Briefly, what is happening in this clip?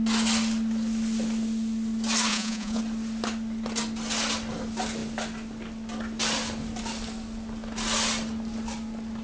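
Hydraulic waste compactor press pushing into mixed waste and spruce branches.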